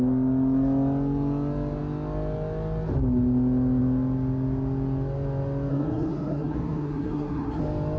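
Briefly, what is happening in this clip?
BMW M3 G80's tuned twin-turbo straight-six pulling hard at high Autobahn speed, heard from inside the cabin.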